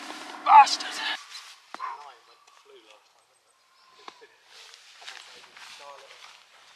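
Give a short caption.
A golf club striking the ball on a tee shot.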